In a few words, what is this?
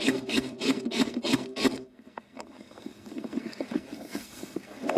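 airsoft gun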